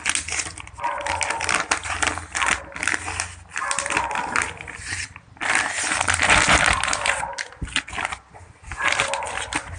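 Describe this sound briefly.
Thin plastic packaging crinkling and tearing as hands pull a grey courier mailer and a clear zip-lock poly bag open, in irregular bursts with short pauses and a louder stretch late on.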